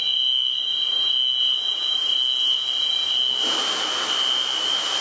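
Steady high-pitched alarm tone, a hangar fire alarm sounding during a foam discharge. About two-thirds of the way in, a rushing hiss of pouring foam and spray joins it.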